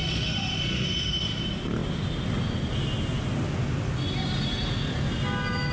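Dense city traffic heard from a scooter crawling through a jam: steady low engine and road rumble, with several stretches of high steady tones coming and going.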